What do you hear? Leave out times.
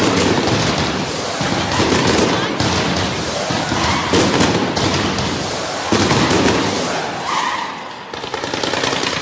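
A fireworks display: dense rapid bangs and crackling like machine-gun fire.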